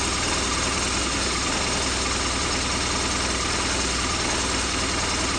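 A 2008 BMW R1200RT's boxer-twin engine idling steadily while it warms up after a start.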